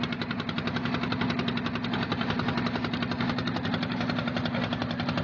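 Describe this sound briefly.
Fishing boat's engine running at a steady speed, a rapid, even chugging.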